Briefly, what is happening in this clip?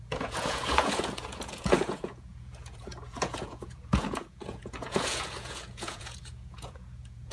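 Handling noise as sneakers and their box and paper are moved about: two long stretches of rustling and crinkling, with a few sharp knocks, over a steady low hum.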